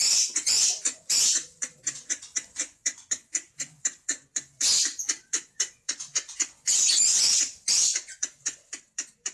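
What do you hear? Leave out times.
Lovebirds chattering: rapid strings of sharp, high-pitched chirps and clicks coming in bursts.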